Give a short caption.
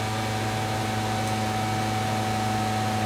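Steady machine hum with a few constant low tones over a light hiss, unchanging throughout.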